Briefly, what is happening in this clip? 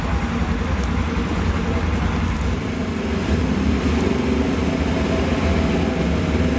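Side-by-side UTV engines running as several machines drive off across packed snow.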